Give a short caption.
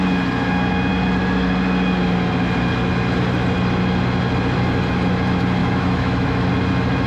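Lawn tractor engine running steadily.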